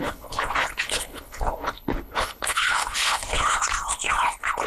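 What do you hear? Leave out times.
A person biting and chewing a chunk of dyed frozen ice close to the microphone: dense, irregular crunching that goes on without a pause.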